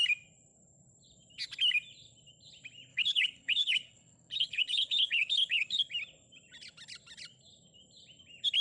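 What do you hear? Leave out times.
Sooty-headed bulbul calling in an excited run of chirps.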